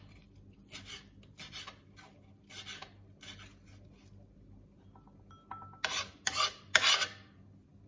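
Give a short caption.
Kitchen knife chopping leafy green herbs on a wooden cutting board.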